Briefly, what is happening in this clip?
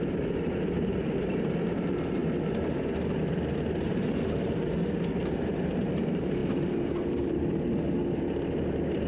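Takeuchi TL250 compact track loader's diesel engine running steadily at working throttle, driving a hydraulic skid-steer brush cutter that is mowing through grass and brush.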